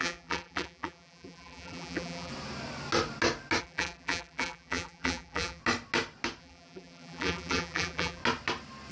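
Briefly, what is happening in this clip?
Wooden mallet striking a carving chisel to cut a moulding in wood.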